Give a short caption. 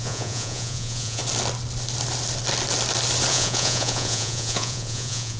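Thin plastic grocery bag rustling and crinkling as it is handled.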